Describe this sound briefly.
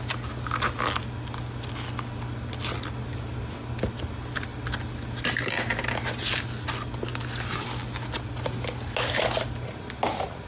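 Glue-and-clay slime being stretched, folded and squeezed by hand, with sticky crackling and clicking in irregular bursts.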